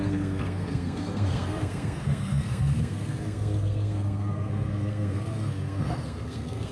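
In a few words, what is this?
jet ski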